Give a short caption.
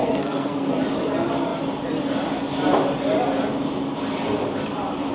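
Diner room ambience: faint background chatter over a steady low hum, with a few light knocks and clinks.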